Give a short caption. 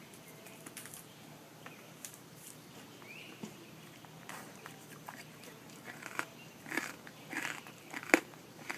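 A whitetail deer chewing and crunching food close to the microphone.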